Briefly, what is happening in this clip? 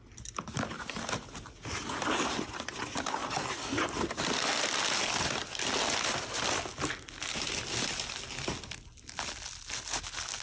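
A taped cardboard shipping box being handled and torn open, with irregular bursts of tearing, scraping and knocks.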